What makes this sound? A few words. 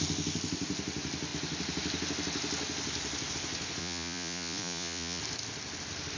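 vehicle engine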